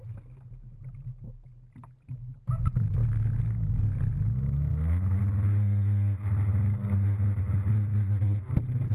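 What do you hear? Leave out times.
Jetski engine revving up and down repeatedly, with water spray hitting the hull and camera.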